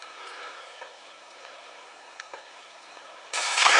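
Water splashing suddenly near the end as a pike thrashes in a landing net at the surface. Before it there is only a faint, high, rapid ticking.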